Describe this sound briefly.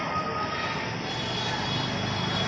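Steady street noise from a running motor vehicle, with a few faint steady tones held over it.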